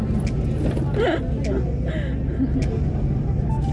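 Steady low drone of engine and road noise heard inside a moving vehicle cruising along a highway, with a brief voice about a second in.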